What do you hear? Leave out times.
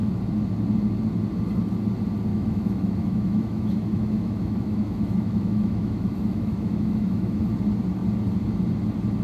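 Jet airliner's engines running while it taxis, heard inside the passenger cabin as a steady low drone.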